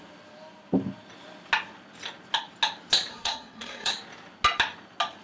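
A cooking utensil knocking against a frying pan as chopped onion is stirred in oil to sauté, in quick sharp clacks about three a second.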